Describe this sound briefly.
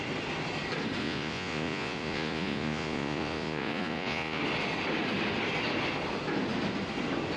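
Automatic corrugated carton box stitching machine running, a steady mechanical clatter from its feed rollers, conveyor and stitching head.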